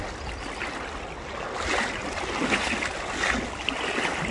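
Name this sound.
river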